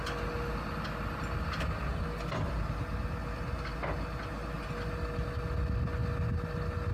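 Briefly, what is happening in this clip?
Diesel engines of heavy equipment running steadily, with a thin steady whine and a low rumble that swells now and then, as a machine is offloaded from a steel step-deck trailer.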